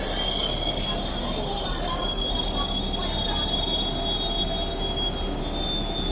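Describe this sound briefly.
Hong Kong Light Rail vehicle running along curved track at a stop.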